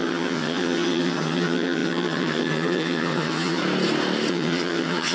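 Engine of a passing vehicle: a steady hum that swells through the middle and fades toward the end. A couple of sharp clicks near the end.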